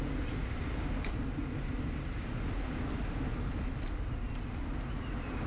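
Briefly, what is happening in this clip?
Wind buffeting the microphone of a handlebar-mounted action camera on a moving bicycle, over steady tyre and road rumble.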